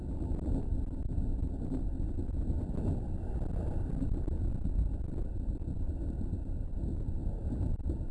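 JR 207 series electric train running along the line, heard from inside the front cab as a loud, steady low rumble of wheels on rail.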